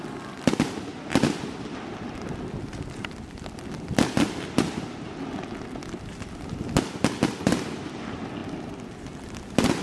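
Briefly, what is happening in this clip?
Aerial fireworks show: shells bursting with sharp bangs at irregular intervals over a continuous crackle.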